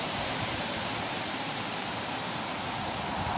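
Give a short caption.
Steady, even hiss of outdoor background noise.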